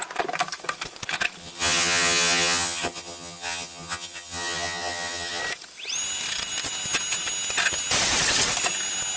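Two short bursts of flux-cored arc welding on stainless steel, each a crackling hiss about a second long, around one and a half seconds in and again near the end. Clicks and handling noise come between them, and a steady high whine starts about five and a half seconds in, rising quickly in pitch and then holding.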